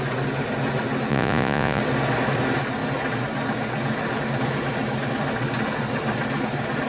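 Milling machine spindle running steadily with a low hum while a drill cuts into a small metal block, the cutting noise growing a little louder about one and a half seconds in.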